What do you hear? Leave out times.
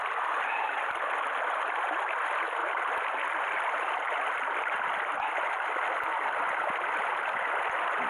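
Mountain stream rushing steadily over rocks close by.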